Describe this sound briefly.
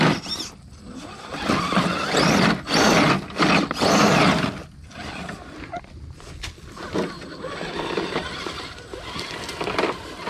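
An Element RC Enduro Trail Walker scale crawler's electric motor and gears whining as it crawls over dirt and rock. The whine rises in pitch.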